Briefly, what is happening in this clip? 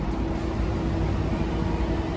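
Bombardier Innovia APM 300 people mover running along its guideway, heard from inside the car.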